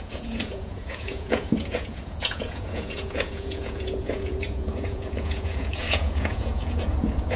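Close-miked eating sounds from a seafood boil eaten by hand: chewing, lip smacks and sucking sauce off the fingers, heard as many short, scattered wet clicks.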